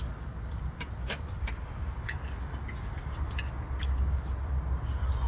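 A metal fork clicking and scraping against a ceramic plate while food is cut and picked up, light scattered clicks about every half second, over a low steady rumble that grows slightly near the end.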